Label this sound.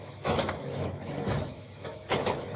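machine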